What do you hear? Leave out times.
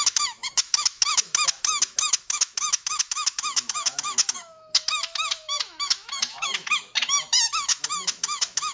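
A rubber squeaky toy squeezed over and over in a rapid, steady run of high squeaks, with a couple of short breaks.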